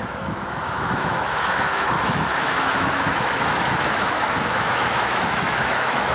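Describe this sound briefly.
Jet airliner engines, first a Boeing 757 climbing overhead.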